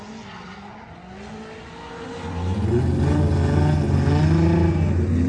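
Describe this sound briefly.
Turbocharged K24-swapped Honda S2000 drifting: the inline-four's revs rise and fall repeatedly while the tyres squeal.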